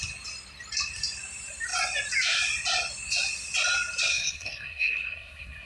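Small birds chirping in short, irregular calls over a steady low rumble.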